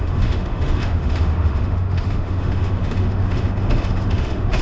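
Converted-bus motorhome on the move, heard inside the cab: a steady low engine and road drone with frequent rattles and clicks from loose fittings in the cabin.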